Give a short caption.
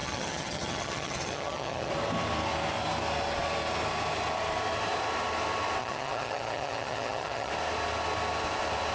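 FlyCool fully electric vapor-cycle air conditioner running in A/C mode: its brushless blower pushes a steady rush of air at about 300 CFM, with a steady whirring tone on top.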